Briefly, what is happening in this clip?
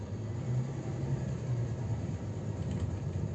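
Volvo B9TL double-decker bus's six-cylinder diesel engine and driveline heard from inside the passenger saloon while the bus is under way. The engine note rises and falls as the bus accelerates and eases off, with a whine that glides up and down, over steady road noise.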